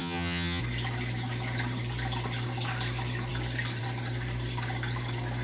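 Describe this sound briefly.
Fish tank water bubbling and trickling steadily over a steady low hum from the tank's pump.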